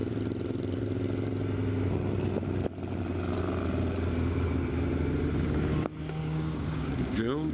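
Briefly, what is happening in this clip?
Honda CB1100SF X-Eleven's inline-four engine running steadily under way, heard from the bike together with wind rush.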